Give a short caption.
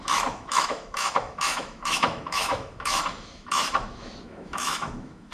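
Hand socket ratchet clicking through repeated quick strokes in bursts with short pauses, as bolts on the front suspension at the top of the strut tower are tightened.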